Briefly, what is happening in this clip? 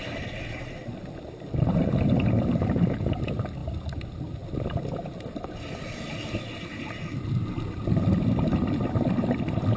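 Scuba diver breathing through a regulator underwater: a short hiss of inhaling.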